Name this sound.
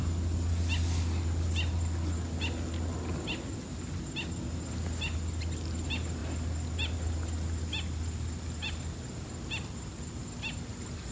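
chirping animal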